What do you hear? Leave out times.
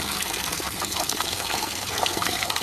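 A small trickle of water falls from a rocky ledge into a shallow pool, splashing steadily with a bright, hissy sound.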